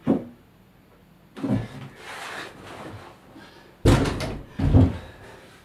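A dancer's body knocking and sliding on a floor: about six sudden thumps with rustling swishes between them, the loudest two coming close together about halfway through.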